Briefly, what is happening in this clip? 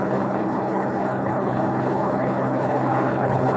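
Cirrus SR22's piston engine and propeller droning steadily, heard from inside the cockpit.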